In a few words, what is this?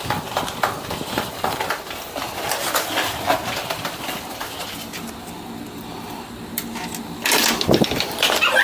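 child voice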